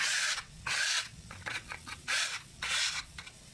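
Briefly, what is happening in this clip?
A flat piece of wood rubbed back and forth over crushed pyrite on a concrete tile floor, grinding the rock to fine powder.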